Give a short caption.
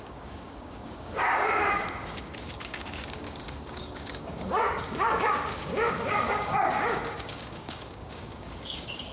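Small birds give short, high chirps.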